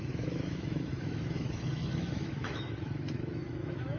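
Steady street noise of motor vehicle engines and traffic rumble, with two short sharp cracks in the second half.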